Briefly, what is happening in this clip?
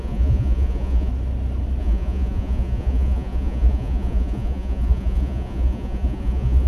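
Steady low drone of a truck's engine and road noise heard from inside the cab while cruising on the highway.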